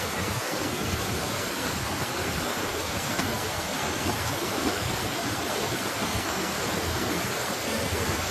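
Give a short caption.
River water flowing, a steady rushing noise.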